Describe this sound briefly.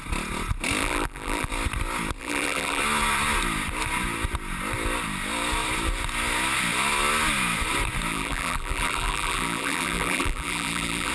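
Motocross bike engine ridden hard around a dirt track, its pitch rising and falling over and over as the rider opens and closes the throttle and changes gear, with wind buffeting and knocks over the bumps.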